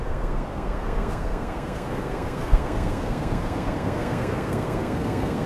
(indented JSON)
{
  "title": "Taitung City, Taiwan - Sound of the waves",
  "date": "2014-01-16 11:30:00",
  "description": "At the beach, Sound of the waves, Zoom H6 M/S, Rode NT4",
  "latitude": "22.75",
  "longitude": "121.16",
  "timezone": "Asia/Taipei"
}